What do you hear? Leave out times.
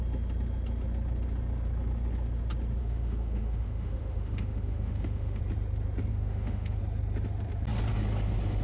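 Piston engine and propeller of a light single-engine plane, heard from inside the cabin while taxiing: a steady low drone.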